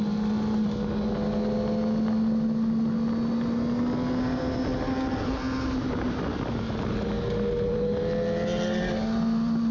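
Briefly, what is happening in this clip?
Kawasaki ZX-6R inline-four engine running hard at high revs, its pitch climbing and falling repeatedly with throttle through the bends.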